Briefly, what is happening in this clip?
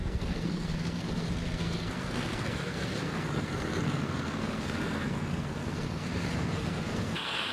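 Rapid automatic gunfire and heavy military machinery, cut together from several clips, with the sound changing abruptly at each cut.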